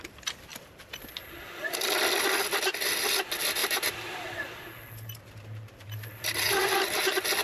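A turning tool cutting a spinning bolly gum pen blank on a wood lathe. There are a few soft clicks at first, then a rough scraping cut about one and a half seconds in, and another near the end, with a low steady hum in between.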